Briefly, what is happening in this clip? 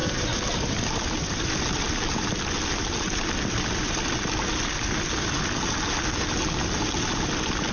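Wind buffeting the camera microphone over the tyre rumble of a mountain bike riding along a leaf-covered trail and onto asphalt.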